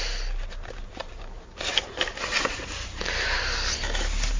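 Handling noise: scattered light clicks and rustling as objects are fiddled with, with a steady low electrical hum underneath.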